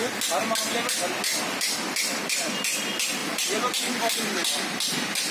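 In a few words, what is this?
hammer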